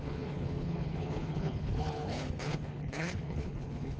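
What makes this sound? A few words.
race car engine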